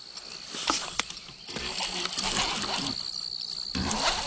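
Clicks and rustling from hands handling a baitcasting reel close to the microphone, louder from about four seconds in, over a steady high-pitched whine.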